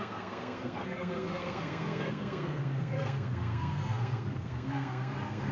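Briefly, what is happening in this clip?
Two Peugeot 106 hatchbacks' engines revving hard, their pitch rising and falling over and over as the cars accelerate and lift off between the cones.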